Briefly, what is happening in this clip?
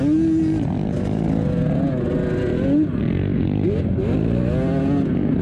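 Quad (ATV) engines revving up and down as the quads ride over sand dunes.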